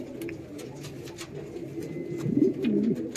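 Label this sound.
pigeon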